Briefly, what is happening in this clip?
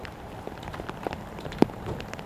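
Burning paper ballots crackling: a dense run of small, irregular pops over a soft hiss.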